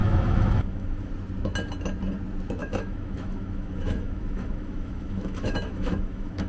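A steady hiss that cuts off about half a second in, then toasted baguette slices set by hand into a ceramic baking dish: a scatter of light clinks and taps as the crusts knock against the dish.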